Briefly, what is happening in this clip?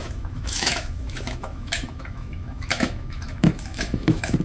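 A Jindo dog chewing a dried chicken foot, with irregular crunches and cracks of bone and skin throughout.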